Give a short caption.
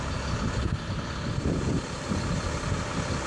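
Ford F750 bucket truck engine running steadily, driving the Versalift VN50I boom hydraulics while the boom is raised and swung.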